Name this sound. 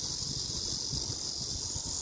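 insects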